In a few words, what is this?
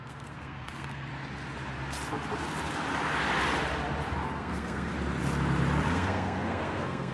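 car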